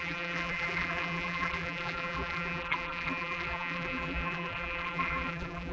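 HO scale model freight train running on the layout track: a steady whine of several high tones over a low rumble, the whine stopping near the end.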